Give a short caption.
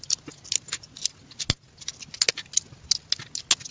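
Lego pieces clicking and rattling as they are picked up, sorted and pressed onto a plate.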